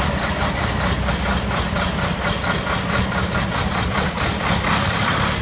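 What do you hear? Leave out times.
Diesel engines of European race trucks idling, a steady low running sound.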